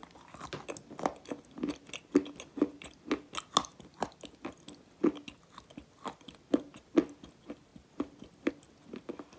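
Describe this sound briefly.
Close-miked biting and chewing of a hard, crumbly grey chunk: a steady stream of sharp crunches and crackles as it breaks between the teeth, with a few louder cracks.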